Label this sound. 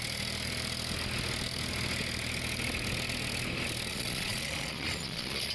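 tractor engine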